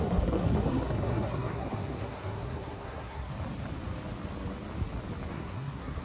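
Wind rumbling on the microphone, easing off after about three seconds, with the faint drone of jet ski engines out on the water.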